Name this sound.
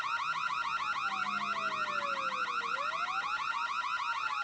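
siren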